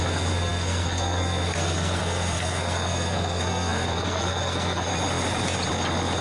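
Electric gear motors of a toy remote-control tracked excavator running as it crawls forward: a steady low hum with a thin, high, constant whine over it.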